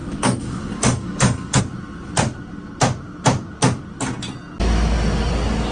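Food being chopped with a cleaver on a cutting block: about nine sharp blows at an uneven pace. About four and a half seconds in, it cuts to steady traffic rumble.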